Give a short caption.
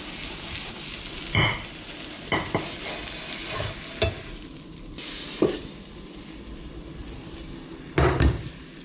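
Potato pancake frying in a pan with a faint, steady sizzle. A series of sharp clinks and knocks runs through it as a plate and the pan are handled to flip the pancake.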